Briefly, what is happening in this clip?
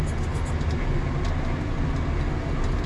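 Doosan DL250 wheel loader's diesel engine running steadily under load, heard from inside the cab while it pushes snow with a sectional plow.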